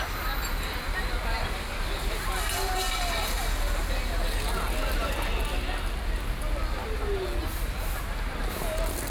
Tibet Road, Huangpu District - Walking on the road
Walking in the street, Traffic Sound, Street, with moving pedestrians, Binaural recording, Zoom H6+ Soundman OKM II